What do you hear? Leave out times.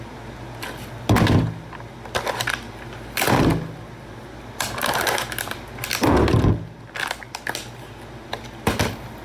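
Plastic water bottle tossed again and again in bottle flips, knocking and clattering onto a tile floor: irregular sharp hits, about a dozen.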